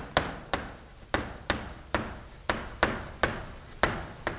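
Chalk writing on a chalkboard: a run of sharp taps, about two or three a second, as the chalk strikes the board with each stroke, each followed by a short scrape.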